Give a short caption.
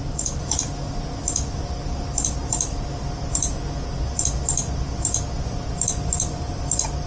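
Computer mouse and keyboard clicks, irregular and often in quick pairs, over a faint steady hum.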